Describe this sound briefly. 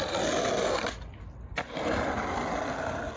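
Skateboard wheels rolling on rough asphalt in a series of clips that cut off sharply, with the clack of the board popping and landing.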